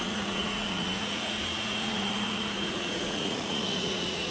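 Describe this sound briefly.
Central vacuum running, with a steady rush of suction air through the hose.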